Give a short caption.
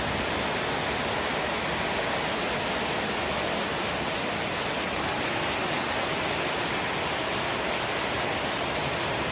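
Heavy tropical downpour on corrugated metal roofs and a flooded street: a loud, steady hiss of rain.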